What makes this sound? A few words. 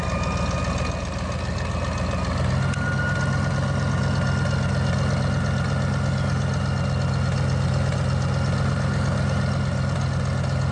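forklift engine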